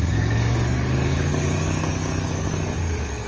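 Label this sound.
vehicle engine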